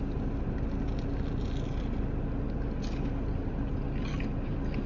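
Steady low hum of an idling car engine heard inside the cabin, with a few faint crunches from bites into crispy deep-fried corn dogs.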